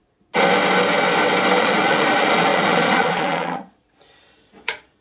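Bait boat drive motor with a worn main bearing, run for about three seconds: a loud, steady pitched drone that starts suddenly and stops, echoing inside the empty plastic hull. The noise comes from the worn bearing. A single click follows near the end.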